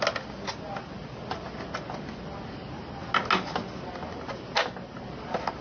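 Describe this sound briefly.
Hard 3D-printed plastic parts clicking and knocking together as the cab is handled and fitted onto the chassis with its cam locks and clips. The clicks are scattered.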